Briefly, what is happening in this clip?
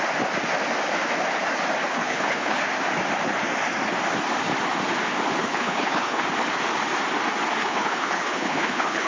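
Fast river white water rushing over a rocky ledge: a loud, steady rush of falling water that does not change.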